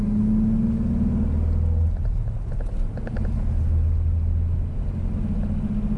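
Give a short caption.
A Mazda car's engine and road noise while driving.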